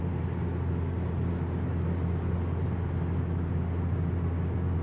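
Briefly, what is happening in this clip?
In-cabin sound of a 2015 Chrysler 200S's 3.6 Pentastar V6, with its muffler deleted, cruising at 70 mph: a steady low exhaust hum under road noise. It is mellow, with no drone.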